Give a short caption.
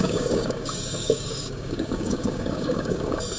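Scuba diver breathing through a regulator underwater.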